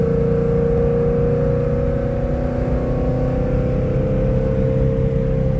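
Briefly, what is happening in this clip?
2017 Ford Mustang GT's 5.0 L V8, fitted with catless Kooks long-tube headers and an aftermarket exhaust, heard from inside the cabin pulling under load with its pitch slowly rising.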